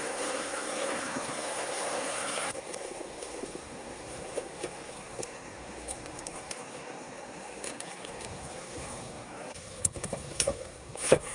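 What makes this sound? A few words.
knife chopping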